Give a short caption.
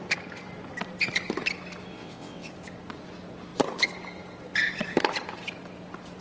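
Tennis rally.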